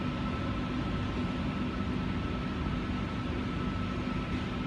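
Steady machinery hum from a stationary double-deck electric train's on-board equipment, running at rest. A low hum and a higher whine hold steady over an even fan-like hiss.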